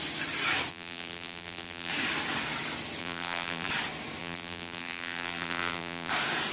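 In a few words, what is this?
stretch film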